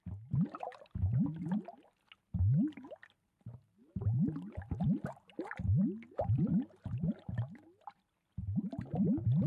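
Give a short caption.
Water cooler bottle glugging as air bubbles up into it.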